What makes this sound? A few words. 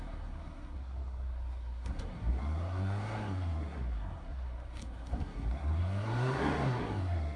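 diesel engine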